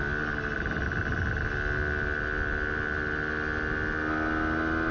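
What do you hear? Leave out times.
Tuned 70cc Athena two-stroke engine of a 1967 Zündapp 517 moped running hard at high revs, its pitch climbing steadily as speed builds.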